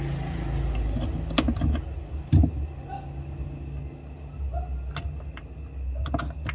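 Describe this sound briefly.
Heavy battery cables and metal busbar terminals being handled, giving scattered clicks and knocks.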